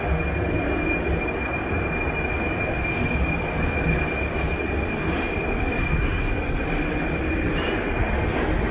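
Prague Metro 81-71M metro train pulling out of an underground station and gathering speed past the platform: a steady rumble with a steady high-pitched whine that fades near the end, and two short hisses about four and six seconds in.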